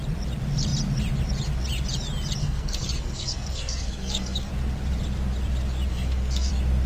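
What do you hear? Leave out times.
Marsh ambience with many birds chirping and calling in short high notes.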